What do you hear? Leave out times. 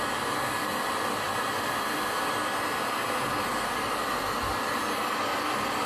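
1800-watt Black+Decker heat gun running steadily, its fan blowing hot air in an even, unbroken hiss onto a flattened strip of PVC pipe to soften it.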